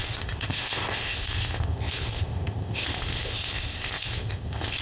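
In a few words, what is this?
spray can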